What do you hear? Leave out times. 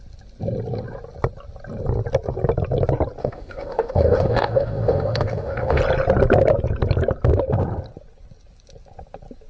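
Underwater sound picked up by a diver's camera: muffled water noise with a faint steady hum and scattered sharp clicks and knocks.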